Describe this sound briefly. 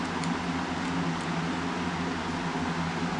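A steady low mechanical hum, with a few faint light clicks from small steel hydraulic fittings being handled.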